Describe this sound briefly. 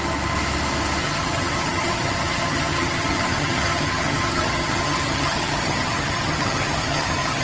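Steady mechanical hum with a strong low drone and a few steady whining tones, unchanging throughout.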